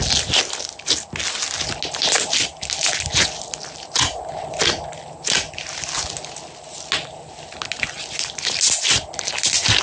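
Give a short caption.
Hands squeezing, pinching and stretching glossy slime mixed with small foam beads.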